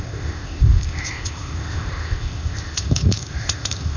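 A few sharp clicks and crackles of a plastic lollipop wrapper being handled, mostly bunched about three seconds in, over a low rumble.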